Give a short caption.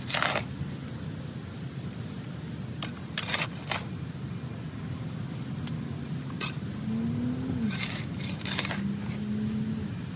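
Long-handled shovel digging into dry soil, its blade scraping and clinking in many sharp, irregular strokes.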